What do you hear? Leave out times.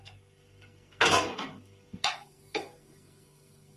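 A knife scraping and cutting carrots over china plates.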